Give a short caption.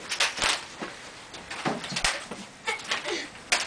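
Irregular light clicks and knocks, about a dozen spread unevenly, from small children handling plastic Easter eggs and a basket, with a few faint child vocal sounds in between.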